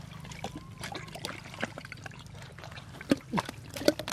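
Wet mud squelching and sloshing as hands dig in a waterlogged hole, with irregular slaps of fish flopping on mud; the loudest slaps come in the last second or so.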